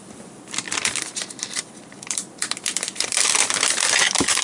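Plastic bag holding a replacement circuit board crinkling as it is handled: a few scattered crackles at first, then dense, continuous crinkling for the last second and a half.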